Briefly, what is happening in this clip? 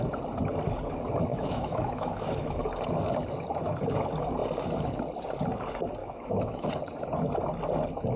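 Seawater splashing and gurgling close against the hull of a Stealth 457 fishing ski and around its paddle as it is paddled downwind over open sea, a steady wash that rises and falls.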